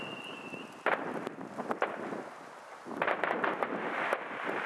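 Fireworks going off: a high whistle, falling slightly, ends about a second in and is followed by a sharp bang. Scattered pops follow, then a dense run of crackling about three seconds in.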